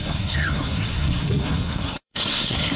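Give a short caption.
Tomatoes, onions and green peppers simmering and sizzling in oily liquid in a pan over a wood fire, a steady hiss with small pops, while a spoon stirs them.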